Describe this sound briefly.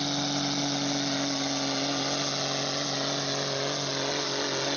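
The Cummins diesel engine of a Minneapolis-Moline G900 pulling tractor runs at full throttle under load, dragging a weight-transfer sled.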